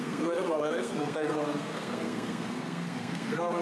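A man speaking in short phrases, with a pause in the middle where only a steady background hum is heard.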